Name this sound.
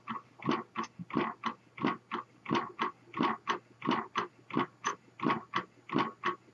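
Stirling engine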